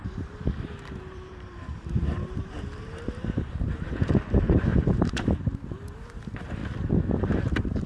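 Inmotion V11Y electric unicycle riding over concrete, its hub motor giving a thin whine that rises and falls in pitch with the wheel's speed, over rolling and wind noise on the microphone.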